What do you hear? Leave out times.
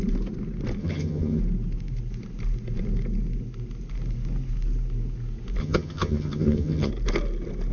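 Mountain bike riding a dirt trail: a steady low rumble of wind and tyre noise on the microphone, broken by many sharp clicks and rattles from the bike over the ground.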